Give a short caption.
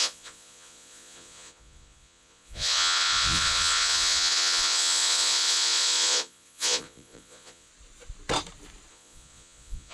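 Cordless drill-driver driving screws into the wooden boards of an apple crate in a series of bursts. Several short runs come first.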